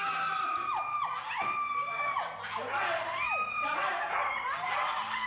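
Women screaming in fright at a dog: a string of long, high cries, each sliding down in pitch at its end.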